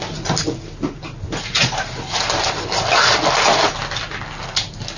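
Close-up eating sounds: crispy fried chicken being bitten and chewed, with scattered small crunches and mouth clicks and a louder crackling stretch around the middle.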